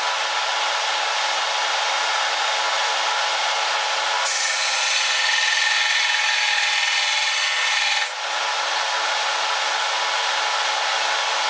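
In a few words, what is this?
metal grinding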